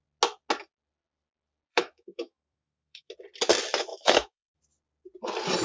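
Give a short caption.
Small metal parts clinking as they are handled or set down: a few separate clinks.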